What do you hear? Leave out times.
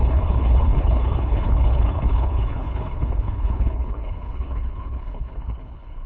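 Motorcycle ride.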